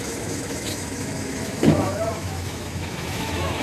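Outdoor street ambience: a steady low rumble with people's voices in the background, and one brief louder sound about two seconds in.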